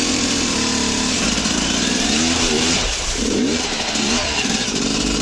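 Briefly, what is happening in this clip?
Sherco Six Days enduro motorcycle engine revving up and down as it is ridden through a shallow rocky stream, with water splashing from the wheels.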